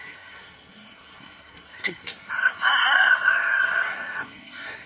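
A rooster crowing once: one long, high call of about two seconds, starting about halfway in and dropping in pitch as it ends.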